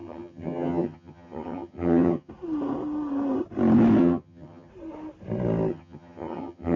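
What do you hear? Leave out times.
Rhinoceros calling.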